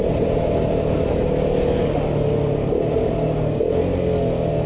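Motorcycle engine running steadily while the bike is ridden through traffic, with wind and road noise at the handlebars.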